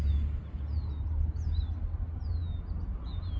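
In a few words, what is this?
birds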